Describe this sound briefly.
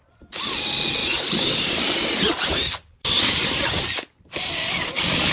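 Power drill with a twist bit boring holes into a thick pine disc.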